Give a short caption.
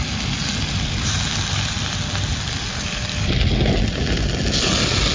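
Burgers sizzling over hot charcoal on a stainless steel grill, over a low rumble.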